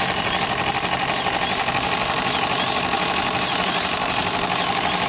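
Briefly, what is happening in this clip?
Model live-steam plant running: a small steam-driven boiler water pump works with a rapid mechanical clatter and repeated high squeaks over a steady steam hiss.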